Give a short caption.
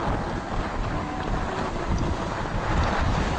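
Wind buffeting a GoPro's microphone while skiing downhill, with the steady hiss and scrape of skis sliding on packed snow, rising and falling unevenly.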